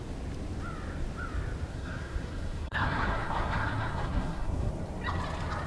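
Wild turkey gobblers gobbling: two loud rattling gobbles about two seconds apart, the first about three seconds in, after three short rising calls.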